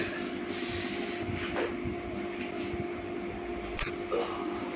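Steady mechanical hum in a small room, with faint rustling, then one sharp crack about four seconds in: a joint popping as the client's back is cracked in a bear-hug spinal adjustment during a hilot session.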